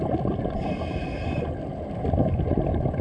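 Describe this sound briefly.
Underwater ambience heard through a diver's camera.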